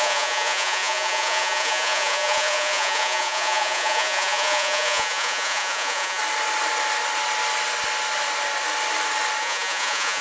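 Jobsite table saw running and cutting shallow rebates in a plywood board: a steady, even whirr of the blade through the wood with a faint constant whine.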